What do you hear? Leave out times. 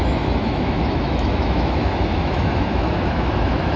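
Steady roar of the Rhine Falls: rushing water heard as an even, unbroken rumble.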